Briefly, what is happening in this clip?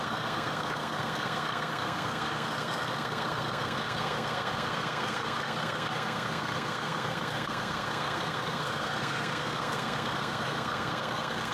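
KiHa 104 diesel railcar's DMH17B straight-eight diesel engine idling steadily with the car standing still.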